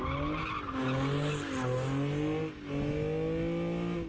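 Car spinning donuts: the engine is held at high revs while the rear tyres squeal and skid on the asphalt. The sound dips briefly a little after the middle as the throttle eases, then comes back.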